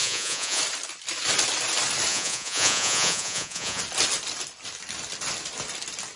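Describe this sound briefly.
Gift packaging being crinkled and torn open by hand.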